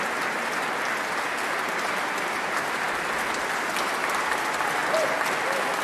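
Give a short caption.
Concert audience applauding, a dense, steady clapping.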